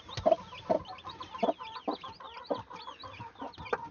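Newly hatched chicks peeping, a continuous run of high chirps that fall in pitch, over a broody hen's short, low clucks repeating two or three times a second.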